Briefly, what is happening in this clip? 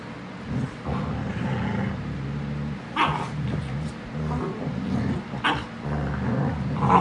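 Dogs play-fighting.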